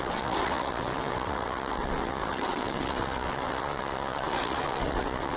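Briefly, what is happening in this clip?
Tennis racquets hitting the ball during rallies.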